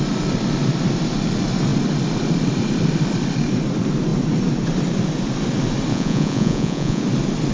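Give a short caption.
Suzuki DR 650's single-cylinder engine running under way, mixed with a dense rush of wind noise on the microphone.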